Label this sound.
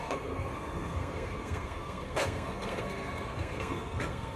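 espresso equipment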